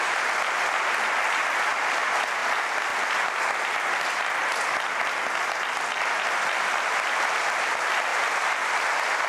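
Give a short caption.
Theatre audience applauding, a steady, sustained ovation of many hands clapping at an even, full level.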